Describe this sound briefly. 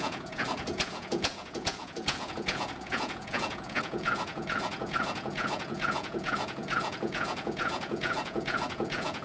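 1928 Modag D4 single-cylinder stationary diesel engine starting.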